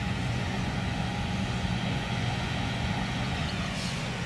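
Farm tractor's diesel engine running steadily as it works a hay tedder, a continuous low drone with a faint hiss over it.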